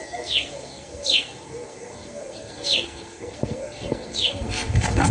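A bird repeating a short, sharp descending chirp about once every second or so, with faint low cooing calls running beneath it. Clicking and rustling start near the end.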